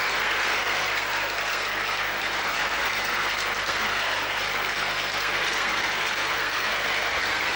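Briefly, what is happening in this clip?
Large theatre audience applauding steadily.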